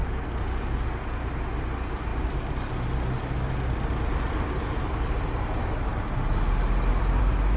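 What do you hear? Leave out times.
Bus engine running with road noise, heard from on board.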